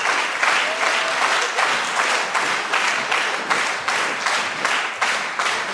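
Theatre audience applauding, clapping together in a steady rhythm of about three to four claps a second.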